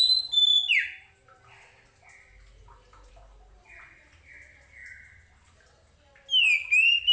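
Oriental magpie-robin singing two loud phrases of rising and falling whistled notes, each ending in a quick downward sweep, about seven seconds apart, with soft buzzy notes in between.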